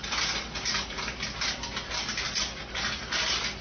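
Plastic food package crinkling and rustling in irregular crackles as ham pieces are shaken out of it into a pot of fettuccine.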